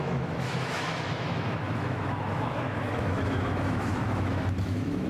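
Turbocharged Subaru flat-four engines running with a steady, deep exhaust rumble in a parking garage, with a brief louder surge about half a second in.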